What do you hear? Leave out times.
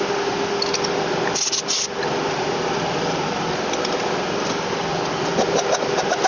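Steady background hum.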